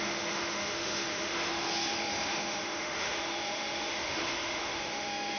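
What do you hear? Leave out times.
Electric pressure washer running steadily: the motor and pump hum under the hiss of the water jet blasting Aircraft Remover paint stripper off a bare metal mini bike frame.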